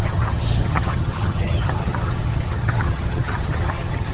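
Steady low hum of an idling engine, with scattered clicks and clatter of dog crates being handled and a few faint dog yips.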